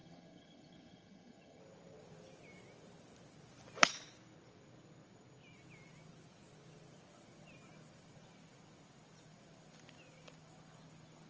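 One sharp crack of a golf iron striking the ball about four seconds in, a low punch shot played from the rough. Under it, a steady high insect drone and a few short bird chirps.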